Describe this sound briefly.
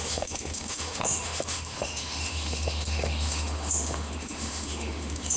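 A dog scratching its rear on a concrete driveway: scattered light clicks and scuffs of its claws and body against the concrete, over a low steady hum.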